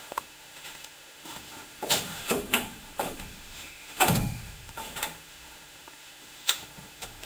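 An axe being handled against a wooden plank wall: a cluster of knocks and scrapes, then one heavier thud about four and a half seconds in, with a couple of lighter clicks before and after.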